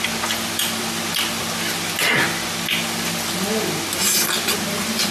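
A person eating from a metal fork: several light clicks of the fork, with breathy chewing noises and a brief hummed murmur about two-thirds through.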